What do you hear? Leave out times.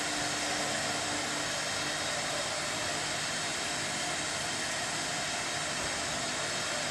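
Jam bottling line machinery running: a steady, loud rushing drone from the conveyors and equipment.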